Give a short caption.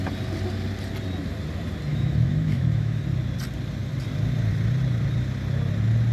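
A vehicle engine idling steadily.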